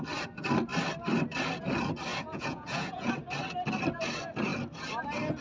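A block of ice being shaved by hand on a slanted metal ice-shaving board with a blade: rhythmic scraping strokes, about three a second.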